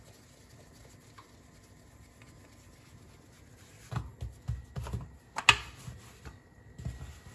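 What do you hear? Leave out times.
Hands working pieces of bun dough on a work surface.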